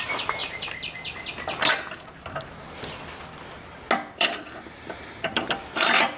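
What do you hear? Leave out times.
Steel parts of a hitch-mounted motorcycle carrier clinking and scraping as a metal rod is worked through a hole in the carrier's plate, in irregular sharp clanks with short rattles.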